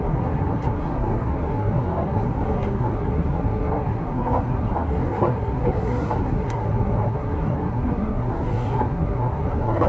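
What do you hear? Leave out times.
Running sound of a Kintetsu 12200-series train heard from inside its motor car Mo 12051: a steady rumble of wheels on rail and traction motors while the train runs along, with scattered clicks and knocks.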